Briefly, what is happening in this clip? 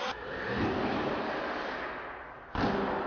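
Radio-controlled monster truck driving on a concrete floor, its motor and tyres making a steady, noisy run broken by thuds as it lands and tumbles.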